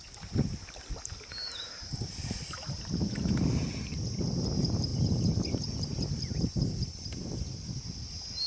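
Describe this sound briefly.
Water sloshing and swirling around the legs of an angler wading waist-deep while playing a carp, swelling and fading in long waves.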